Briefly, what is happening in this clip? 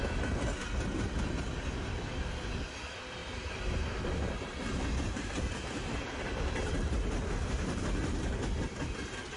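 Freight train of open-top coal cars rolling past at close range: a steady rumble of steel wheels on rail, with repeated clacks as the wheels cross the rail joints.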